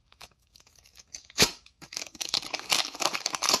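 Wrapper of a 2020-21 Upper Deck Extended hockey card pack crinkling and tearing open, starting about two seconds in and growing busier toward the end, after a few light clicks and one sharp tick.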